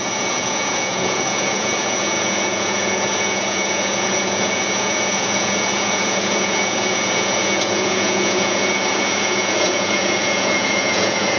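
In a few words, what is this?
band saw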